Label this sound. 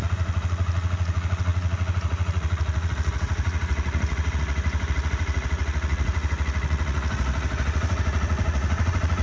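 motorcycle engine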